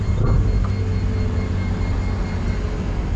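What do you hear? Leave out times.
A vehicle engine running close by as a low, steady rumble.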